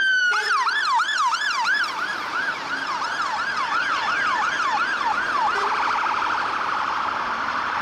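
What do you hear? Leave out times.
Sirens of a fire engine convoy and its police escort responding.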